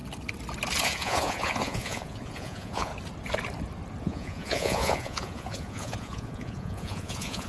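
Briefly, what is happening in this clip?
A fish thrashing in a mesh landing net in shallow water: irregular splashes and sloshing in short bursts with quieter stretches between.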